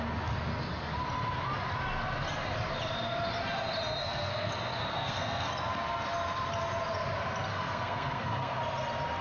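Sound of a basketball game in play: a basketball bouncing on the court under a steady mix of players' and spectators' voices. Faint short ticks and drawn-out higher tones come and go through it.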